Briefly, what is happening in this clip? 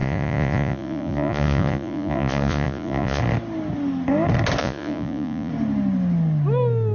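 Nissan Skyline GT-R's twin-turbo straight-six being revved hard in a series of blips, its pitch rising and falling, with loud sharp cracks from the exhaust during several of the revs.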